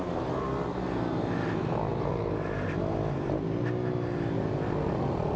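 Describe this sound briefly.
Pit bike engine revving hard during a race, its pitch rising and falling again and again as the rider accelerates out of corners and shuts off into them.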